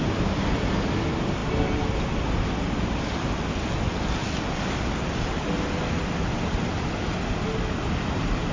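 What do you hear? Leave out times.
Ocean surf breaking and washing up the beach, with wind on the microphone.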